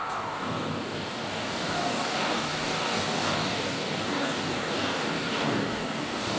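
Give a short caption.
M Pumps T ECO MAG M magnetic-drive centrifugal pump and its electric motor running under test, circulating hot thermal oil: a steady, loud mechanical hum and rush. A couple of faint whistling tones glide in pitch.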